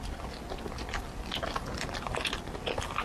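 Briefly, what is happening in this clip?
Close-miked chewing of soft bread filled with purple sweet potato, mochi and cheese: an irregular run of small sticky mouth clicks and smacks.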